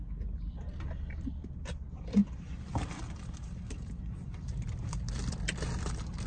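Scattered small clicks and rustles, building near the end into the crinkle of a plastic snack wrapper being handled, over a steady low hum inside a car.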